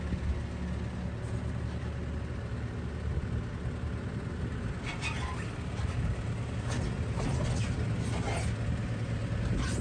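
Steady low engine rumble of a vehicle running close by. From about five seconds in, several sharp knocks and scrapes come as large rubber tractor tires are handled against the trailer deck.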